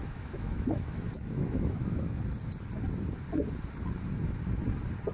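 Two Siamese cats wrestling on bedding: steady rustling of the covers, with the metal collar tag and small collar bell jingling briefly about a second in and again at two and a half to three seconds.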